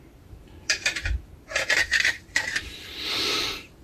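Red plastic model torso parts being handled and fitted together: faint clusters of short clicks and scrapes of plastic on plastic, then a brief rubbing sound near the end.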